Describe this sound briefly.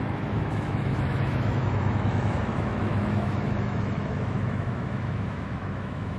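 Road traffic on a busy multi-lane road: cars and motorbikes passing.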